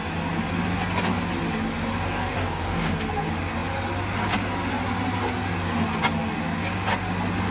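Escorts Digmax backhoe loader's diesel engine running steadily as the backhoe arm digs into an earth bank, with a few short, sharp clicks over it.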